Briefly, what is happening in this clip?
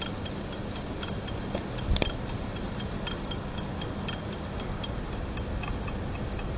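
Mechanical watch movement with a duplex escapement ticking in rapid, even clicks as the escape wheel's doubled teeth lock and impulse the hand-made balance. It clicks reliably despite a slight wobble in the balance.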